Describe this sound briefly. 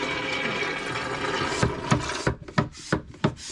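Pump drawing oily bilge sludge and air up a suction hose.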